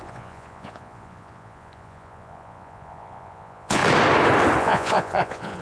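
A single shot from an original Remington Rolling Block rifle in .45-70, loaded with black powder and hard-cast lead, about four seconds in; the report is loud and its echo dies away over the next second or so.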